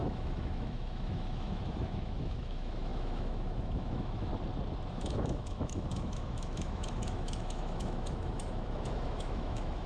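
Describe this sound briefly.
A truck running steadily with a low rumble and hiss.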